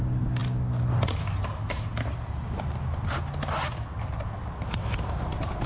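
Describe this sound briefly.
Skateboard wheels rolling on a concrete skatepark, a steady low drone, broken by many sharp clacks of boards popping and landing.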